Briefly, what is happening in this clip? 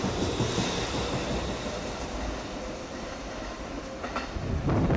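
Keikyu 800-series electric train pulling away, its motor whine rising in pitch over the clatter of wheels on the rail joints, easing off as the train draws away.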